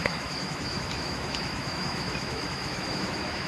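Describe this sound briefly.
Crickets chirping steadily at night over a constant faint high-pitched whine.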